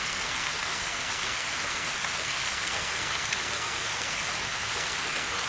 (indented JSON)
{
  "title": "Vokiečių g., Vilnius, Lithuania - A Fountain",
  "date": "2021-05-09 21:26:00",
  "description": "A fountain in the middle of Vokiečių street, Vilnius. Through the constant noise of the fountain, chatter of a group of people and other noises can be heard nearby. Recorded with ZOOM H5.",
  "latitude": "54.68",
  "longitude": "25.28",
  "altitude": "114",
  "timezone": "Europe/Vilnius"
}